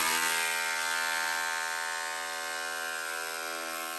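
Electric rotary hammer with a chisel bit chipping plaster off a wall. Its steady buzzing hammering starts at once, rises briefly in pitch as it spins up, then holds steady.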